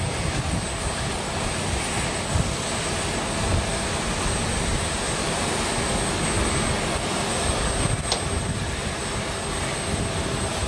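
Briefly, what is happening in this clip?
Jet aircraft noise: a steady whine with a high, thin whistle over a low rumble.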